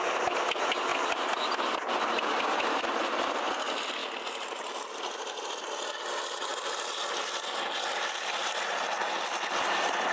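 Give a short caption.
Soviet T-34 tank driving past close by, its V-2 V12 diesel engine running under the continuous clatter of its steel tracks.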